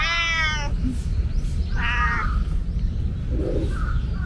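Domestic cat meowing twice: a long meow right at the start and a shorter, higher one about two seconds in, over a steady low rumble.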